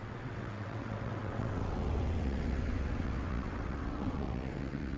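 A motor vehicle passing by: a low engine and road rumble that swells about one and a half seconds in, peaks, then fades.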